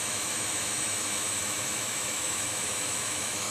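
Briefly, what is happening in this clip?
Hot air rework station blowing with a steady hiss while reflowing corroded solder on a laptop logic board.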